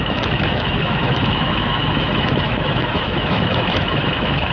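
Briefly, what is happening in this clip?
Honda Shine motorcycle's single-cylinder engine running at a crawl, with road and wind noise.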